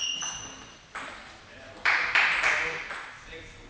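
A short ringing ping at the very start, then sudden bursts of voices that echo around a large sports hall.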